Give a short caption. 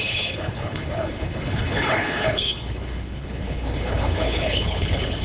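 Street ambience of several people talking and calling out over a low, steady traffic rumble.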